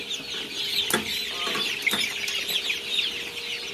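A crowd of young chicks peeping non-stop, a dense chorus of short, high, falling cheeps, during beak trimming. Under it runs a steady low hum, with a couple of sharp clicks about one and two seconds in.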